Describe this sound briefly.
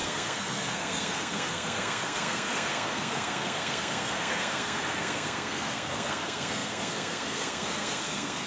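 Passenger express train running through a station at speed.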